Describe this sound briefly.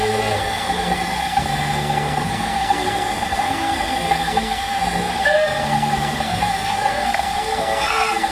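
BR Standard Class 4 steam locomotive 75069 standing with a steady hiss of steam and a thin whistling tone.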